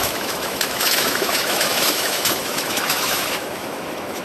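Splashing as a big Chinook salmon thrashes in a landing net in shallow river water, over the steady rush of the river. The splashing is strongest for the first three seconds or so, then eases off.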